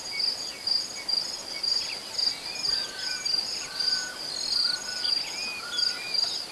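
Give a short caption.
Bushveld ambience: insects trill steadily in a high, fast-pulsing chorus, with scattered faint bird chirps.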